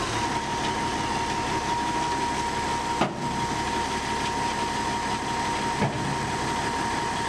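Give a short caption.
Caterpillar 3406 inline-six turbo diesel in a Peterbilt 379 dump truck idling steadily.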